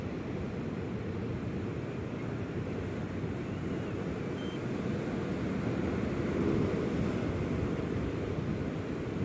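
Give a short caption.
Steady wind and surf noise, the wind blowing on the microphone.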